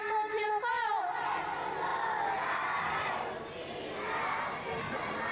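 A group of children singing together stops about a second in, and then a crowd of children shouts and cheers together, many voices at once.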